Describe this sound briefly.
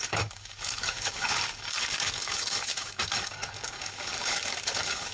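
Clear plastic bag crinkling and rustling as it is opened and a plastic model kit sprue is pulled out of it.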